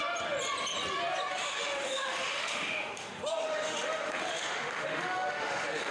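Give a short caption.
Basketball dribbled on a hardwood gym floor during live play, with voices of players and spectators going on throughout, echoing in a large hall.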